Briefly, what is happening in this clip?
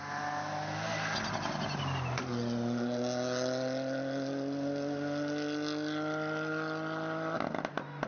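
Competition cars accelerating hard up a hillclimb course, engines revving high and rising in pitch through repeated gear changes.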